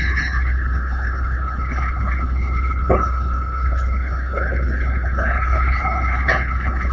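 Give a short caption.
Truck-mounted borewell drilling rig running with a steady low drone. Sharp knocks come at intervals.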